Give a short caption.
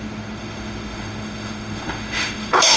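Kitchenware being handled.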